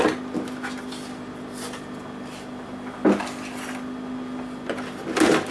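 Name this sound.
laptop case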